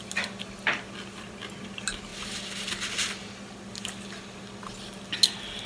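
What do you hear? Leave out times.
Crispy fried chicken being pulled apart by hand, the breading crackling.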